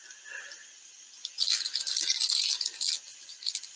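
Handling noise from a ring of picot gauges rattling and clicking against each other, and a plastic needle gauge card being picked up. It comes as a scratchy flurry starting about one and a half seconds in, with a single knock in the middle and a few more clicks near the end.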